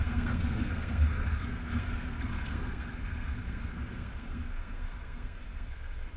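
Adventure motorcycle running along a dirt road, heard as a steady, uneven low rumble. A sharp click comes right at the start.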